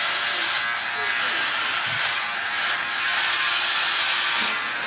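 Philips OneBlade electric shaver buzzing steadily as it cuts stubble through shaving foam, its level swelling slightly with the strokes.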